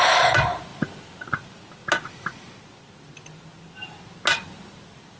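A short breathy exhale, then a few faint, sharp clicks spaced out over the next few seconds, the loudest about four and a half seconds in.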